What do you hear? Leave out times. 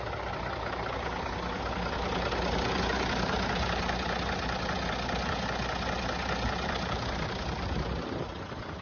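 Scania P94's nine-litre five-cylinder diesel engine idling steadily, heard close to the open engine bay.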